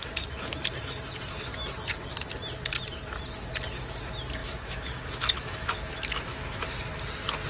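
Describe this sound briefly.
Eating noises.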